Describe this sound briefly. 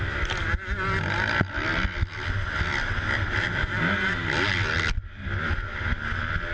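250cc four-stroke motocross bike engine revving hard, its pitch climbing and falling through the gears, with wind rushing over the helmet-mounted camera. The throttle is chopped briefly a few times.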